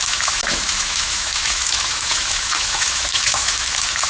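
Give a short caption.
Bacon strips frying in their fat on a griddle: a steady sizzle with frequent sharp crackles and pops of spitting grease.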